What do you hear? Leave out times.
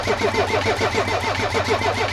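Starter motor cranking a Mercedes OM617 five-cylinder diesel in an even, rhythmic chug without it firing. The injector lines are left loose at the injectors to bleed air out of the hard lines.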